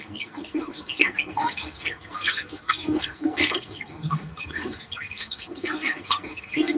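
Cold tap water running faintly and splashing irregularly over a plastic bag of hot plantain fufu in a kitchen sink.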